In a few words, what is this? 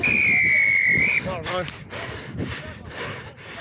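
whistle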